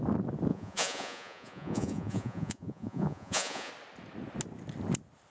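Two loud rifle shots about two and a half seconds apart from an AR-15-type rifle with a stock A2 birdcage flash hider, with a few fainter sharp cracks in between and after.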